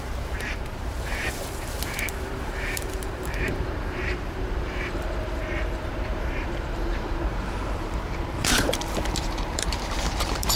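A slingshot fishing shot at a carp: one sharp slap and splash about eight and a half seconds in, which misses the fish. Before it comes a regular run of short calls, about one every three-quarters of a second. Near the end there is a high whirring.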